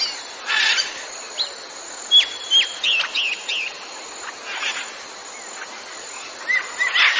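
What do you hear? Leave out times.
Wild birds calling and chirping.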